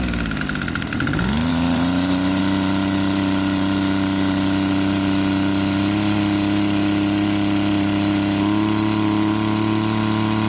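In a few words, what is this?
power sprayer engine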